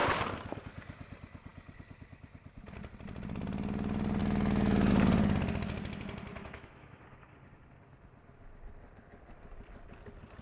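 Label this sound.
go-kart engine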